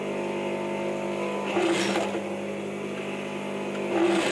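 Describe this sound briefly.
Electric sewing machine stitching beaded lace trim onto a blouse in short runs, about five.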